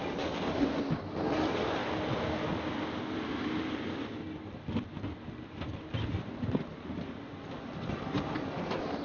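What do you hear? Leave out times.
John Deere 325G compact track loader's diesel engine running under work as the machine drives and grades dirt. Its sound swells and eases in turns as the loader moves off and comes back, with scattered knocks and clanks over it.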